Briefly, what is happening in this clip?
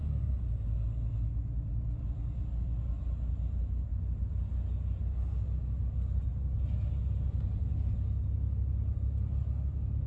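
Double-decker bus's diesel engine and running gear rumbling steadily from inside the bus as it drives, the engine note shifting a few times as it speeds up and eases off.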